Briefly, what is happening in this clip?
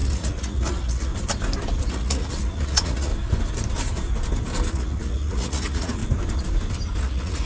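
Newborn puppies suckling at their mother, with scattered small wet smacking clicks and a couple of short high squeaks late on, over a steady low rumble.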